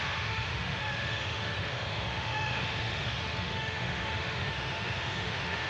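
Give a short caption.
The four CFM56 turbofan engines of an Airbus A340-300 running at low taxi power as the airliner taxis onto the runway: a steady jet whine over a low rumble.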